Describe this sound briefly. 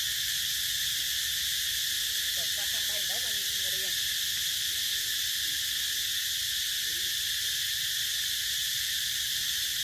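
Steady, high-pitched insect chorus, a dense unbroken drone.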